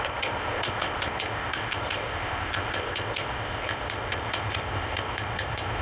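Small hammer striking a steel hand chisel cutting into a stone relief carving: quick sharp taps about five a second, in runs broken by short pauses. A steady low hum runs underneath.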